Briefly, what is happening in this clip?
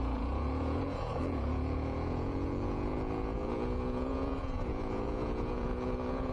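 Suzuki motorcycle engine accelerating hard from a standstill.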